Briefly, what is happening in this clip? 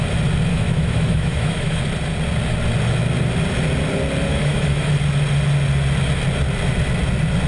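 Vauxhall VX220 Turbo's turbocharged 2.0-litre four-cylinder engine running under way, its pitch rising and falling as the car accelerates and eases off. Heard from the open cockpit through a GoPro HD Hero 2's internal microphone.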